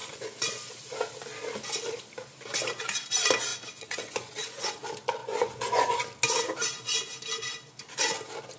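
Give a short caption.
A metal ladle stirring and scraping frying masala in a metal pot.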